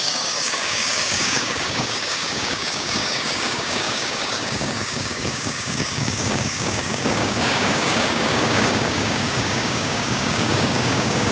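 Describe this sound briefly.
Everlast Power Plasma 82i plasma torch cutting half-inch steel plate on a CNC table, running flat out at 80 amps.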